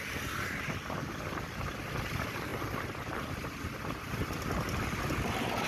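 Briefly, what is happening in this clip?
Steady road and wind noise from riding in an open-sided tuk-tuk moving through traffic, with the vehicle's small engine running underneath.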